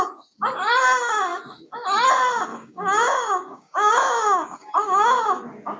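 Newborn baby crying in a run of about six loud wails, roughly one a second, each rising and then falling in pitch, with a weaker cry near the end.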